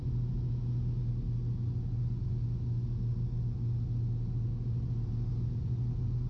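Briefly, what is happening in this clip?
Piper Seneca V's twin turbocharged piston engines and propellers running steadily on approach, heard as a constant drone inside the cockpit.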